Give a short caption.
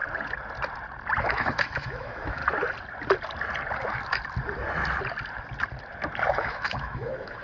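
Kayak paddling on calm lake water: water lapping and gurgling against the hull, with small splashes and drips from the paddle.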